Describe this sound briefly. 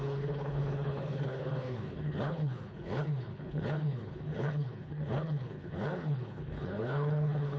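Suzuki GSX-R1000 superbike's inline-four engine running on its stand, held at a steady raised idle and blipped in three bursts of several quick, sharp revs each.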